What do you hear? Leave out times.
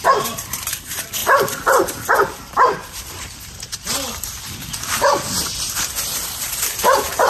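XL American bully puppies yipping and whining in short runs of three or four quick calls, several times over. Dry leaves rustle underfoot in between.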